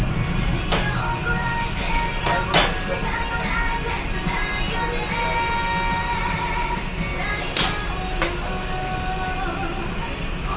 radio, spoken words, alternating with strong roar, no other customers at the moment, kitchen sounds - big pots, boiling waters and noodles ...
18 November 2013, 19:31